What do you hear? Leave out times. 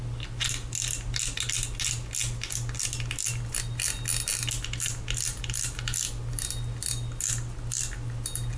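Front drag of a Shimano FX4000FA spinning reel clicking as the drag knob is turned and the drag tested. A few scattered clicks come first.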